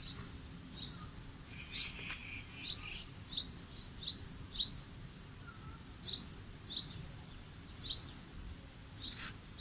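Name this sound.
bird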